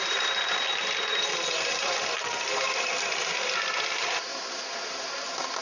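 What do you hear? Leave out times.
Gauge 1 live-steam model locomotive running on the track.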